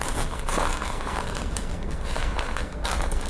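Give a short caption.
Knife sawing through a paper-wrapped kimbap roll on a wooden cutting board, the paper wrapping crinkling in faint, irregular strokes.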